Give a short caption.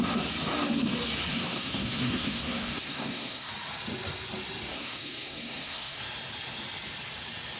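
Kitchen tap water running and splashing over fresh herbs in a steel colander as they are rinsed by hand. The hiss of the water steps up and down in level several times.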